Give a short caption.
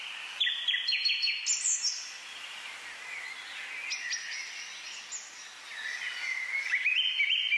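Birdsong: chirps and quick rising, stepped trilling phrases.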